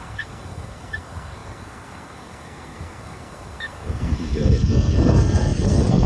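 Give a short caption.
Wind gusting on the microphone in slow swells.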